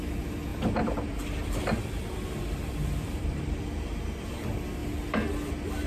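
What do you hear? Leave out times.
Doosan B18X-7 electric counterbalance forklift's hydraulic pump motor humming steadily as the mast is tilted back and forth.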